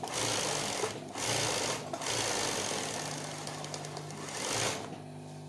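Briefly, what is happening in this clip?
Industrial sewing machine running fast in free-motion embroidery, starting and stopping: a run of stitching, a pause, a string of short bursts.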